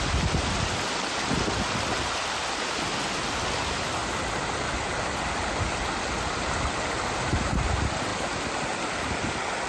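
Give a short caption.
Muddy flash-flood water rushing steadily through the debris in a constant wash of noise. A few low gusts of wind buffet the microphone.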